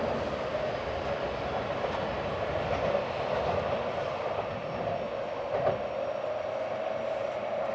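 JR West 223 series electric train pulling away along the track, its running noise steady and slowly fading as it draws off.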